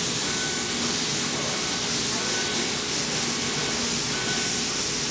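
Laser cutting machine working on fabric: a steady hiss, most likely its air assist and fume extraction, with a steady hum under it. Short whines come and go every second or two as the cutting head travels along the lines.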